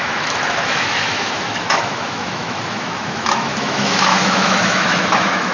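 Steady faint outdoor background hiss with a few sharp clicks, and a low hum that comes in and swells slightly about two-thirds of the way through.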